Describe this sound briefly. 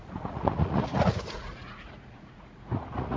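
A 100-inch Kinetic RC glider dynamic soaring.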